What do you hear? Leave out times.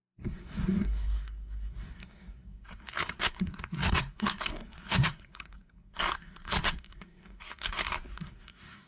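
Stickerless 4x4 speed cube being turned by hand: runs of rapid plastic clicking and clacking as the layers turn, broken by short pauses between sequences of turns.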